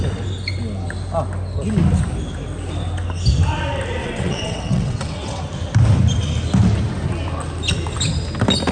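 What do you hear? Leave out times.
Table tennis balls clicking off bats and tables at irregular intervals.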